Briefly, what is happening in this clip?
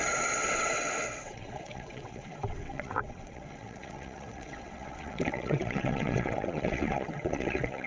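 Scuba diver breathing through a regulator.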